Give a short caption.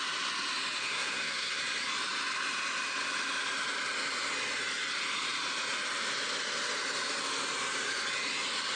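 Hair dryer running steadily, a rush of air over a low motor hum, blowing wet acrylic paint across a canvas.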